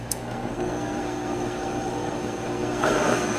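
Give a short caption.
Vitamix blender motor started on low and turned up with the speed dial, blending a coconut-milk mix.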